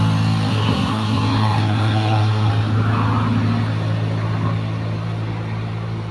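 A motor vehicle engine running with a steady low hum, fading slowly over the second half.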